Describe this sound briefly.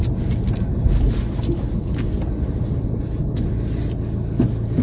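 Car engine and road noise heard from inside a moving car: a steady low hum.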